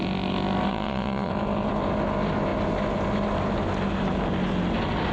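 Honda scooter's engine running at a steady cruising speed, a constant drone that neither rises nor falls, with wind rushing over the handlebar-mounted camera's microphone.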